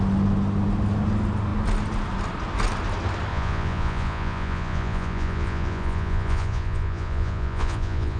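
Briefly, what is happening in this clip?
Steady rumble of wind and road noise from riding a bicycle, with car traffic nearby.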